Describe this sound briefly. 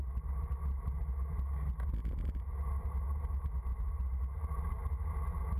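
Steady low wind rumble buffeting the microphone of a camera on a fast bicycle descent, mixed with road rumble from the asphalt.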